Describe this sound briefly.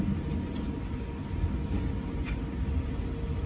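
Steady low rumble of cabin noise inside an Airbus A350 airliner, with a faint steady hum. Two brief sharp clicks come through it.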